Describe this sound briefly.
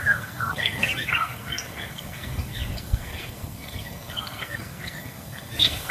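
Wild birds calling and chirping, many short calls overlapping throughout.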